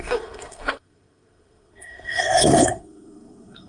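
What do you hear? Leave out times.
Close-up chewing of French fries, moist and crunchy, in three stretches broken by short silent pauses.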